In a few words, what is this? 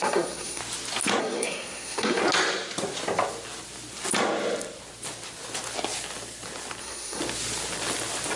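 treatment table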